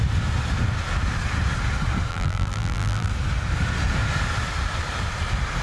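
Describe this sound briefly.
Electric-hauled freight train of tank-container wagons passing at speed: steady rumble and clatter of steel wheels on the rails.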